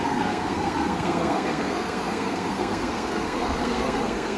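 Steady rushing hiss of floodwater pouring across a paved highway.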